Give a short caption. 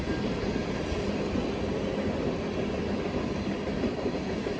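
A diesel freight train approaching and passing, getting steadily louder.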